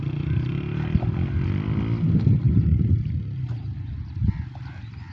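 An engine running with a steady low drone, its pitch shifting briefly about one and a half seconds in, with a few sharp knocks over it.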